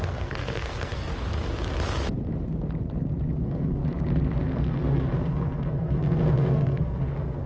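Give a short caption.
Ariane 5 rocket's main engine and solid boosters firing during ascent.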